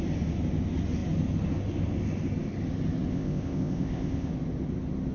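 A passenger boat's engine running with a steady low drone, heard from on deck, with wind buffeting the microphone.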